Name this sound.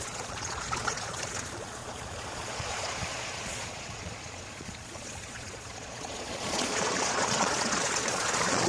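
waves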